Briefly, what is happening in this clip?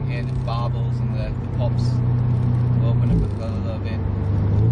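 Audi S3 8V's turbocharged four-cylinder engine and resonator-deleted exhaust heard from inside the cabin at motorway speed, with the gearbox in sport mode.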